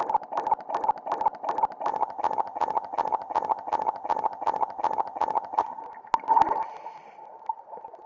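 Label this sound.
scuba bubbles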